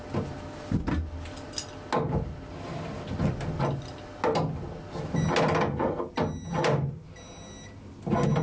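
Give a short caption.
Metal clicking and scraping from the union nut of a toilet tank's water-supply pipe being threaded onto the ball tap's inlet and tightened with a wrench, as the pipe is refitted over a new packing.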